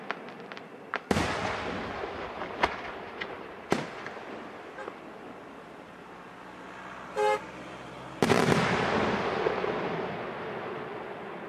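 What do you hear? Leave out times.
Aerial firework shells bursting.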